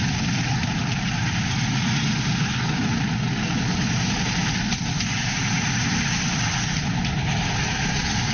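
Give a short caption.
Bamboo train (norry) under way on the rails, its small petrol engine running steadily: a loud, constant drone with an even rushing noise over it.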